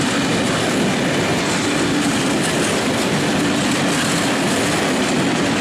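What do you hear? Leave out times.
A freight train of empty stake flat wagons rolling past close by, the steel wheels running over the rail joints and points in a continuous rumbling clatter.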